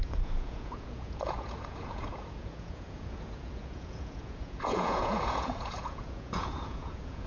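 A person ducking under chest-deep water with a brief splash about a second in, then bursting up out of it with a loud splash lasting about a second, about four and a half seconds in.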